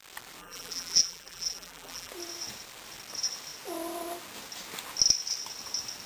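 Blue-cream Exotic Shorthair kitten giving two short meows, the second louder and longer, a second and a half after the first. A couple of sharp knocks come with them, one before the meows and one after.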